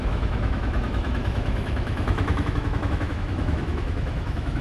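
An auto rickshaw's small engine running with a low rumble and a rapid, uneven chugging beat.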